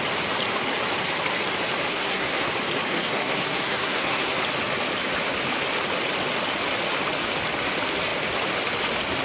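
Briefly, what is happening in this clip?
Shallow, rocky mountain stream running and splashing over stones, a steady rushing of water.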